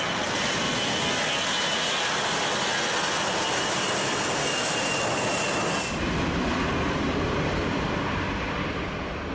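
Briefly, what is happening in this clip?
Jet airliner engines at high power on the runway, loud, with a high whine that falls slightly in pitch.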